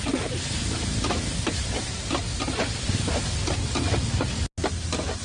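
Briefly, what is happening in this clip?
Short noodles, bean sprouts and greens stir-frying on a large iron griddle pan: a steady sizzle with frequent clicks and scrapes of a metal spatula and tongs against the pan.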